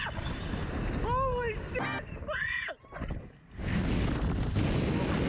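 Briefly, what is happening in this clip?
Wind rushing hard over a ride-mounted camera's microphone as the Slingshot reverse-bungee capsule is launched skyward.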